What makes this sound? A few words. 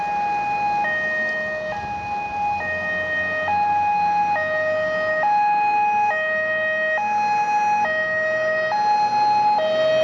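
siren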